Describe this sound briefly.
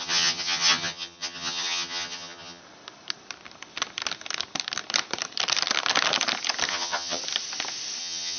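Plastic flameless heater bag crinkling as it is sealed and handled.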